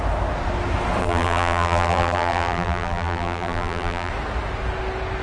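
A passing vehicle on a road: its noise swells to a peak about two seconds in and fades away, over a steady low rumble.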